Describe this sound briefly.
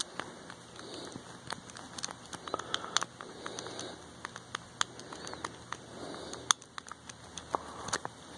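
Soft, irregular clicks and scrapes of a steel lock pick working the five brass pin tumblers of a stainless-steel padlock under a tension wrench, over the faint rustle of fingers holding the lock.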